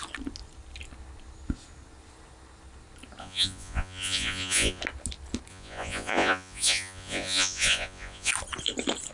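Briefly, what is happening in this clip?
Close-miked chewing of boneless sweet-spicy sauced fried chicken, with many sharp crunches.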